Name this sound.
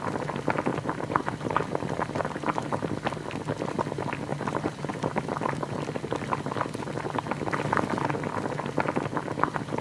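boiling soup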